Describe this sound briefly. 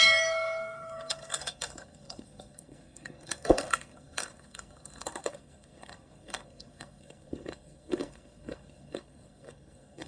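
Close-up crunching and chewing of hard grey clay chunks (nakumat), with many short sharp crunches all through.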